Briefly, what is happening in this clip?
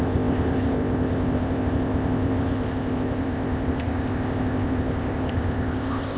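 Steady background hum with a constant low drone and an even hiss, unchanging throughout.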